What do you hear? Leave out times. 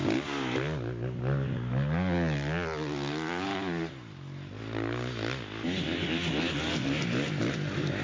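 Motocross bike engine revving hard and backing off over and over as it is ridden around a dirt track, its pitch climbing and dropping with each run between corners and jumps.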